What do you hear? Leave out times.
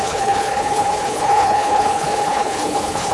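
A steady whine that wavers slightly in pitch.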